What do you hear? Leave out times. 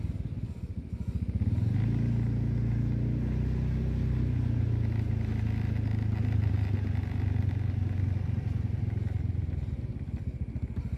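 Motorcycle engine running as the bike rides along.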